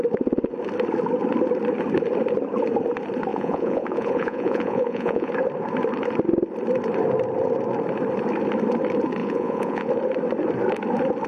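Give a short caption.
Steady underwater gurgling and bubbling, heard at the camera among a school of goatfish, which the filmmaker credits as the sound made by the fish.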